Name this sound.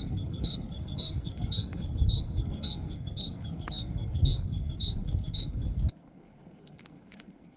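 songbird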